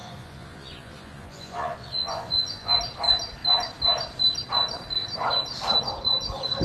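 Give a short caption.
Repeated short animal calls outdoors.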